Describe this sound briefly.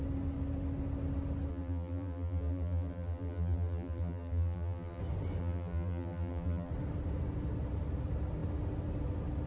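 Truck engine and road noise heard from inside the cab at cruising speed: a steady low rumble with an engine drone that rises slowly in pitch as the truck gains speed.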